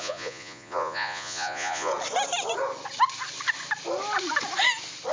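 A dog barking repeatedly in short calls, with a single sharp knock about two and a half seconds in.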